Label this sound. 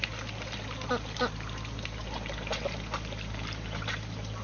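duck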